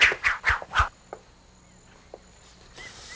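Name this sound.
whoosh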